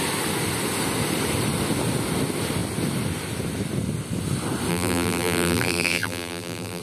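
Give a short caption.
Sea surf washing and breaking at the shore, a steady rushing noise with wind rumbling on the microphone.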